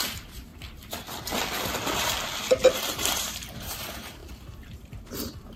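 Paper napkin crinkling and rustling as hands are wiped with it, with a few light clicks.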